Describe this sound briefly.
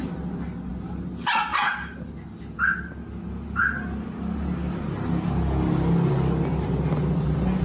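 Dogs barking for treats in short, sharp barks.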